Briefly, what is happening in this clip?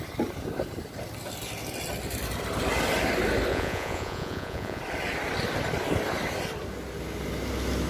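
Heavily loaded Hino SG260TI tractor-trailer pulling away past the camera, its six-cylinder turbodiesel working hard and growing loud as it passes.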